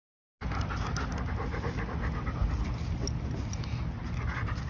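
German Shepherd panting close to the microphone, starting about half a second in, over a steady low rumble.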